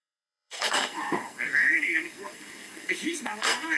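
Voices talking, with two sharp slaps: one about a second in and a louder one near the end.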